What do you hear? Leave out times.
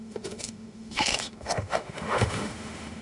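Handling noise from the phone camera being picked up and repositioned on a kitchen counter.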